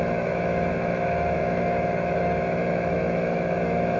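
Car engine running steadily, heard from inside the cabin as an unchanging hum with several fixed tones.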